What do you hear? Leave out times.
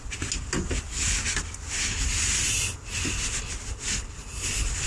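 Irregular rubbing and scraping of hands working among the hoses and wiring down in an engine bay, reaching for the hose clips on an auxiliary heater water pump.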